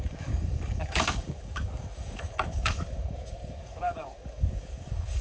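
A pry bar prying a wooden furring strip off a hoop house frame: a few sharp knocks and cracks about one and two and a half seconds in, over a steady low rumble of wind on the microphone.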